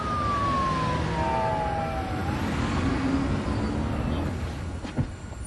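City street traffic hum with a siren wailing, its pitch sliding down for about two seconds and then turning back up.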